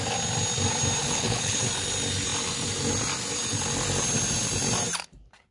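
Cordless drill boring through a wooden trunk floor panel: the motor runs under load with a steady high whine, then cuts off suddenly about four and a half seconds in.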